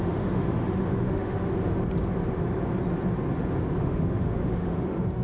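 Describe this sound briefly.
Car driving at road speed, heard from inside the cabin: steady tyre and engine drone.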